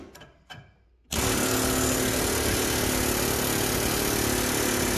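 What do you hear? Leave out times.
Snap-on Super-Duty air hammer (PH3050B) hammering its cutting chisel against a large steel bolt to shear it, a loud, rapid pneumatic rattle.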